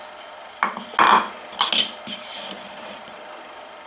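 A few short knocks and clinks as the wooden wedge of a wooden coffin smoother is set into the plane's wooden body and the steel plane iron is handled, the loudest a little over a second in.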